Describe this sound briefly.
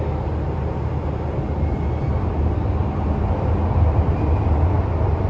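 MTR Tsuen Wan Line M-train running on the rails.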